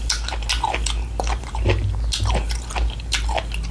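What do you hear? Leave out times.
Crunchy chewing of a whole pickled radish, irregular crisp clicks as the firm outer layer is broken down.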